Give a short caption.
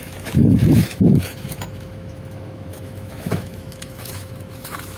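Plastic bubble wrap crinkling and rustling as small ceramic teacups are handled and unwrapped.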